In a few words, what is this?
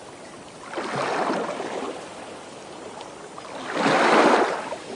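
waves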